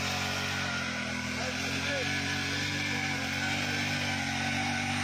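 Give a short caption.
Small 63 cc four-stroke, air-cooled mini power tiller engine running steadily under load while its tines churn grassy soil.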